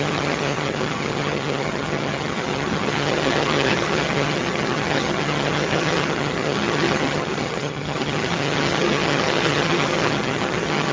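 Steady rain, an even hiss with no separate drops standing out, dipping briefly about eight seconds in.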